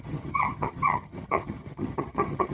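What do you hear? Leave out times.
Whimpering and squeaking of 2½-week-old silky terrier puppies.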